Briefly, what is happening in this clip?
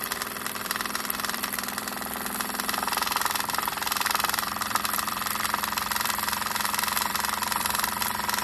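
SEL 1550 Major model steam engine running steadily in steam, the small cylinder driving its flywheel at an even speed, with a constant low hum.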